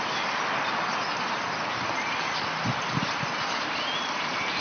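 A large flock of birds calling together in the trees: a faint, steady din of many voices with thin, high chirps over it.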